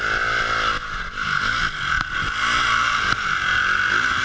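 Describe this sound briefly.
Off-road dirt bike engines.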